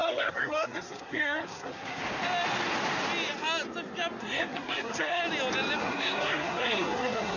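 Riders' voices, with no clear words, over the rumble of the roller coaster train rolling along its track.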